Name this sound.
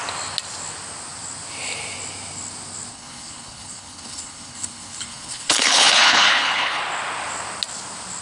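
pistol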